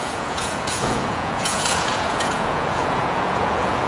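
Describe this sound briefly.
Rapier and dagger blades meeting in sparring.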